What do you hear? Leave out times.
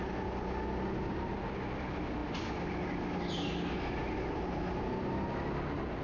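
Go-kart motor running continuously, its pitch rising and falling as the kart speeds up and slows through the laps. A few brief sharp high sounds cut in now and then.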